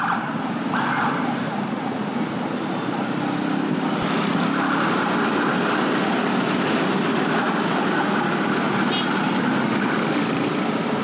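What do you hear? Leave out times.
Busy street traffic of motorbikes and cars running past.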